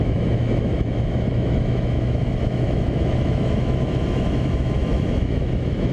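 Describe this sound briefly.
Motorcycle engine running steadily at cruising speed, mixed with wind and road noise on the bike-mounted camera.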